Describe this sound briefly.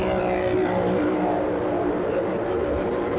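A motorcycle engine running hard as the bike laps the wooden wall of a well of death.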